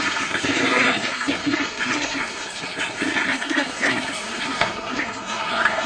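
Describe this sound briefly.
Toilet flushing.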